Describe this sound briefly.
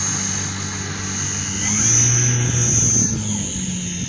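Radio-controlled aerobatic model airplane taxiing on grass, its motor and propeller running at low throttle with a high steady whine. It grows louder as the plane comes closer.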